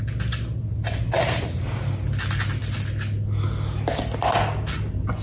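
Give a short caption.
Dry salt-and-spice cure being spooned out of a plastic container and sprinkled onto paper: light scattered ticks and rustles.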